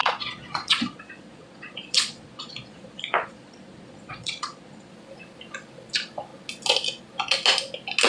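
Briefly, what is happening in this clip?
Close-miked eating sounds: chewing, with scattered wet smacks and clicks as snow crab meat is eaten from the leg.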